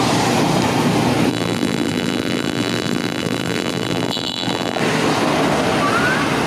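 Steady outdoor background rumble, with one short high-pitched toot about four and a half seconds in.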